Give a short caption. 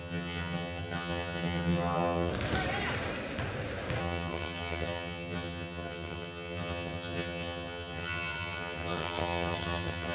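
Volleyballs being hit and bouncing on a hardwood gym floor amid players' chatter.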